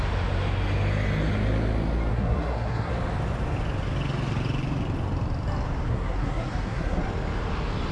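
Steady road-traffic noise with a deep, continuous rumble of vehicle engines and tyres.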